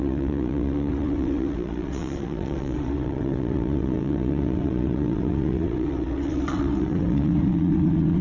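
A steady low mechanical hum with a couple of held pitches, growing louder for the last few seconds.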